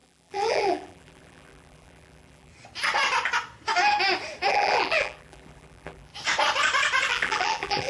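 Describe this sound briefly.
A baby laughing.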